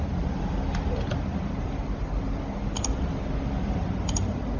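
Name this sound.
computer mouse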